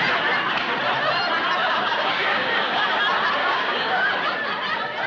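Studio audience laughing, one long sustained laugh of many voices that holds steady.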